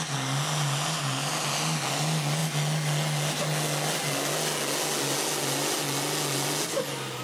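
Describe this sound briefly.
Hot farm pulling tractor's turbocharged diesel engine running hard at high throttle.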